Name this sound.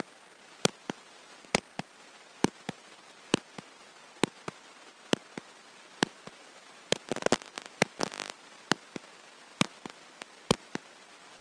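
audio glitch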